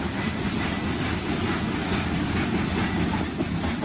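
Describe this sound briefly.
Freight cars of a manifest train rolling past close by.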